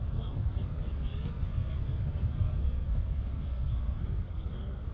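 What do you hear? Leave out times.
Airflow buffeting the microphone of a selfie-stick camera on a paraglider in flight, a steady low rumble, with faint voices showing through now and then.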